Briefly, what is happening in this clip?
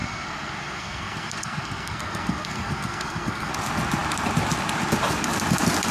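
Hoofbeats of a ridden horse on soft dirt arena footing, getting steadily louder as the horse comes closer.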